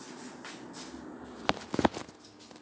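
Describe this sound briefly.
Scattered clicks, taps and a low thump from a phone being handled and tapped, over faint room noise.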